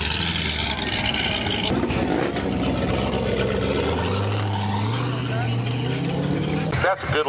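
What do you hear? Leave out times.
Drag-race cars' engines running and revving in the staging lanes.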